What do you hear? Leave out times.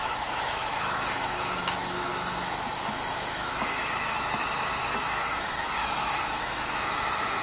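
Corded electric heat gun blowing steadily while a sand-filled PVC pipe is heated and bent.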